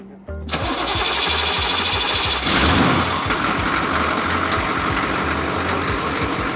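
Truck engine starting: a low rumble, then a loud burst as it catches and revs about two and a half seconds in, settling into a steady idle.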